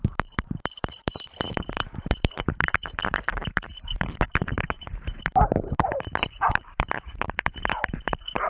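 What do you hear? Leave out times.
Hunting dog grappling with a wild boar in a shallow stream: water splashing and thrashing with rapid knocks and scuffs against the dog's body camera, and short animal cries now and then.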